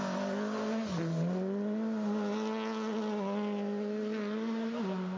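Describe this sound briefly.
Rally car engine at high revs passing at speed.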